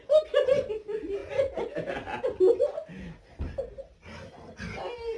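A person laughing hard in quick repeated bursts, with a few exclamations, the laughter growing weaker over the last couple of seconds.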